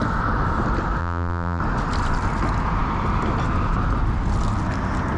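Steady rumble of road traffic, with a few faint ticks over it.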